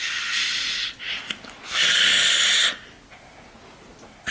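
Loud breathy hisses close to the microphone, four bursts of about a second each, with no pitch to them, like excited huffing exhalations.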